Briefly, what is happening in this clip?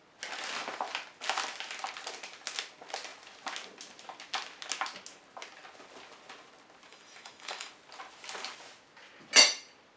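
Kitchen utensils working in a plastic mixing bowl.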